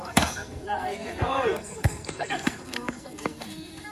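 A volleyball being struck by players' hands and forearms: two sharp hits about a second and a half apart, with lighter ball contacts between them.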